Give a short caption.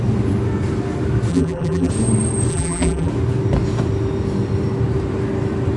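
Steady low machine drone with a constant hum on top, unchanging throughout, with a few faint clicks.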